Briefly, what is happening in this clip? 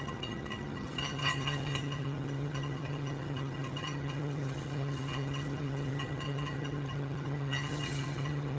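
Steady low hum of room tone.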